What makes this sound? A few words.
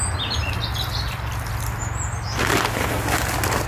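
birds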